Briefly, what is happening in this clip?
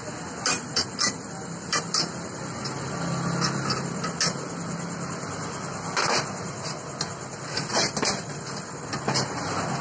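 Irregular metal clicks and knocks as the parts of a homemade steel drill-press stand are handled and fitted together.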